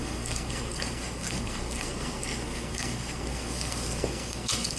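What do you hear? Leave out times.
Scattered clinks, taps and knocks of glassware and utensils being handled.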